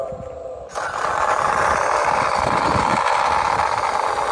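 Toy sports car rolling across concrete: its hard plastic wheels and gearing make a steady, gritty whirr with small knocks, starting about half a second in. A softer wavering whine comes first.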